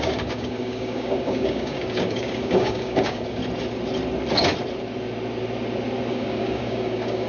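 Hydraulic excavator's diesel engine running steadily, with scattered knocks and clanks, the loudest about two and a half, three and four and a half seconds in.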